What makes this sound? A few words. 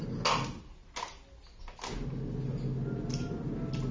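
cutlery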